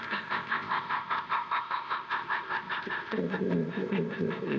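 Running sound of a freight train rolling past, a steam locomotive on a model railroad: a quick, even beat of about five pulses a second over a steady rumble, which gets heavier about three seconds in.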